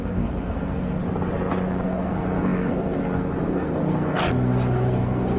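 A motor vehicle engine running with a steady low hum, its note shifting and growing a little louder about four seconds in, with a sharp click just before the change.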